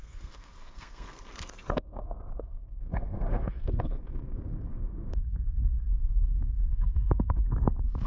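Muffled underwater sound from a camera dipped in a stream: a deep, steady rumble of moving water with many small knocks and clicks. It turns muffled about two seconds in, as the sound goes underwater.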